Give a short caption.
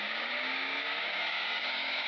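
Pickup truck doing donuts: its engine revs up and down while the rear tires squeal and skid on the asphalt.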